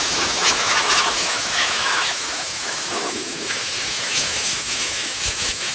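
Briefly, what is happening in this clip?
Compressed-air blow nozzle sending a continuous, loud hissing jet of air into the dusty interior of an anesthesia machine, the hiss wavering a little as the nozzle is moved around the circuit boards and pump.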